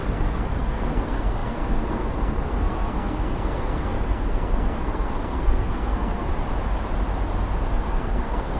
This recording was made in our apple tree. After a long period of ill-health, I am feeling much better, and am able to do lots more in the garden. This has led to enthusiastic planning and creativity out there, including the acquisition of three lovely chickens who now live where the ducks (may they rest in peace) formerly resided. The chickens are beauties, and the abundance of food for them has attracted many wild avian buddies to the garden too, for whom I have been creating little seed bars out of suet, nuts, mealworms and other treats. Tits - in particular little Blue-tits - and the Robins and Wrens all totally love the suet treats and so yesterday I strapped my EDIROL R09 into the branches of the tree to record their little flittings and chirps. I'm sure one of the sounds is of a Blue-tit but if any of you know differently, please help me to better understand the tiny comrades who share our garden with us.